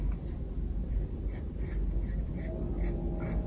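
Pencil sketching on watercolour paper: faint, short scratchy strokes repeated a few times a second.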